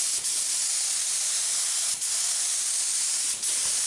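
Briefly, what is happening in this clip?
A compressed-air gravity-feed spray gun hissing as it sprays epoxy primer through a 1.8 mm nozzle.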